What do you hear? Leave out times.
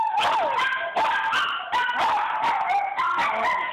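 Small long-haired dog howling and yipping in a continuous string of high, wavering cries.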